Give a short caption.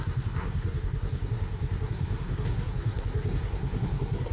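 A vehicle engine idling steadily during a winch recovery of a stuck pickup.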